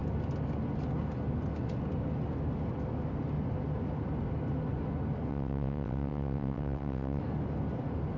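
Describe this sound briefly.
Steady airliner cabin noise: the even, continuous roar of the engines and airflow with a faint steady hum through it. Faint short crinkles from the snack bag being handled come through now and then.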